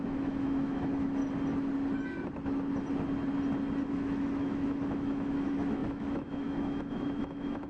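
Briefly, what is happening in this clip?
Cabin noise of a moving electric train on the Tohoku Main Line: a steady running rumble of wheels on rails with a constant low hum, and a few short clicks here and there.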